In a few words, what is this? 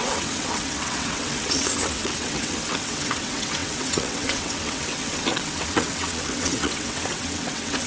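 grill sizzle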